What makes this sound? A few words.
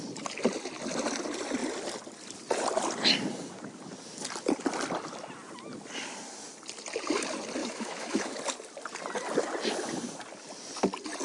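kayak paddle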